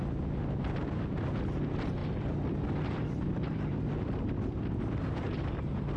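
Heavy wind noise on the microphone over a motorcycle engine running steadily at cruising speed.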